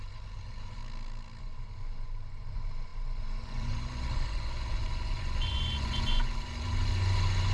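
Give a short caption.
Case International 1455XL tractor's turbocharged six-cylinder diesel running through a straight-pipe exhaust, heard from the cab.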